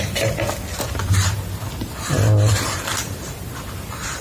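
Handling sounds of a mains plug and its wire being fitted into an extension reel's socket: a run of light plastic clicks and rubbing. A short low hum comes about halfway through.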